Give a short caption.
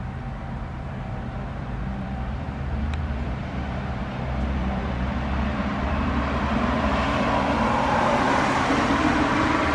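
Road traffic.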